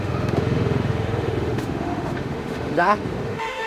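A motorbike engine passing on the street, swelling over the first second and fading away. Near the end a brief steady tone starts.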